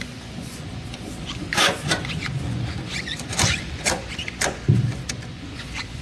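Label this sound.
wiring handling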